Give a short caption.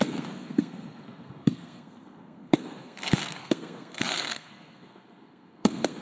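Aerial fireworks.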